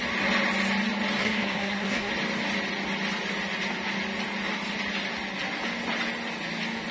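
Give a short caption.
Band sawmill machinery running steadily with a constant hum and whine, not cutting. Scattered short scrapes come from sawdust being brushed and scraped off the carriage and floor.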